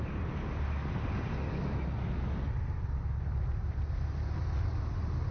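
Rental go-kart engine running at speed, recorded onboard, with a steady low drone and wind rushing over the microphone. The rushing noise drops away about two and a half seconds in as the kart turns through a corner.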